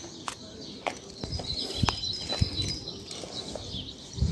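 Small birds chirping and twittering, with a few soft knocks.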